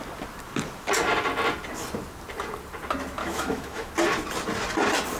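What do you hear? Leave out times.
Hand tools working on metal: irregular clicks and knocks with a few short scraping bursts, as bolts are fitted on the engine.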